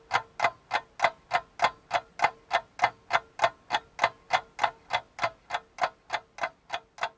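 Clock ticking steadily, about three ticks a second, with a faint steady tone beneath; the ticks fade near the end.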